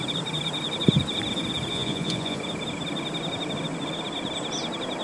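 Insects in the grass of a flower meadow chirping in fast, even pulses at two high pitches without a break. There is a soft low thump about half a second in and a brief high chirp near the end.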